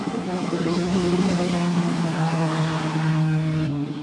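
Four Mercury 250 HO outboard motors on a Midnight Express 39-foot patrol boat running at high speed as the boat passes close by: a steady engine tone that dips slightly in pitch, over the hiss of spray and wake off the hull. The sound drops away suddenly near the end.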